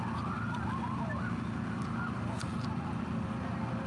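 Outdoor ambience: a steady low rumble with faint, short calls that rise and fall in pitch, and a few sharp clicks.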